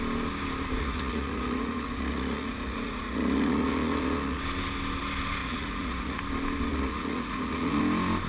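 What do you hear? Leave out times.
Off-road motorcycle engine running under way, its pitch rising and falling as the throttle is opened and eased over a rough dirt track, with a steady rush of wind and chassis noise.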